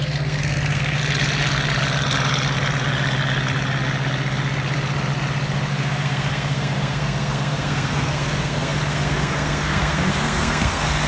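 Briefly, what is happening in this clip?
Car engines running at steady freeway cruising speed with road and wind noise.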